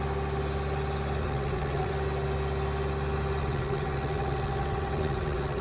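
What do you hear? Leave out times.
A boat's engine running steadily at a constant speed, with an even, unchanging drone.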